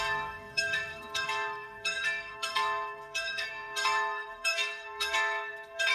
In the backyard of the church. Some pigeons building a nest in the tower and the church bells. In the end a car passing by in the nearby narrow road.
Vianden, St. Nikolaus, Tauben und Glocken
Im Hinterhof der Kirche. Einige Tauben bauen ihr Nest im Turm und die Kirchenglocken. Am Ende der Aufnahme fährt ein Auto auf der nahe gelegenen Straße vorbei.
Vianden, Saint-Nicolas, pigeons et cloches
Dans la cour arrière de l’église. Des pigeons construisent un nid dans le clocher et dans les cloches de l’église. A la fin, une voiture qui passe sur la route étroite proche.
Project - Klangraum Our - topographic field recordings, sound objects and social ambiences
Vianden, Luxembourg, 8 August 2011